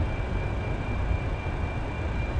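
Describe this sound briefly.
Steady noise inside a Boeing 747's flight deck: a continuous low rumble and rushing hiss with a thin, steady high whine over it.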